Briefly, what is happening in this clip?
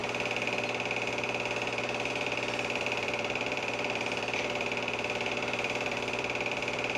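Film projector running: a steady mechanical whir and clatter from the film transport mechanism, unchanging throughout.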